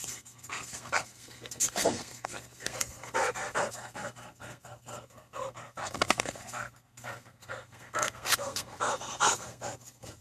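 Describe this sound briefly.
Rottweilers panting in short, uneven bursts.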